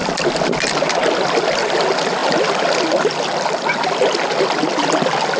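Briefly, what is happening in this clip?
Mountain river running fast over a stony riffle: a steady, even hiss of rushing water.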